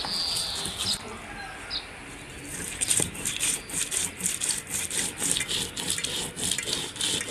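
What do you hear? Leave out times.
Stone roller grinding garlic on a ridged sil-batta grinding stone.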